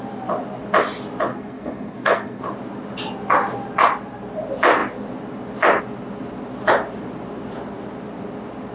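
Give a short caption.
Kitchen knife cutting small onions on a cutting board.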